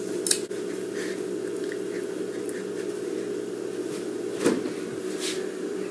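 Refrigerator door pulled open about four and a half seconds in, a single short thump over a steady low hum in the kitchen, with a faint click about half a second in.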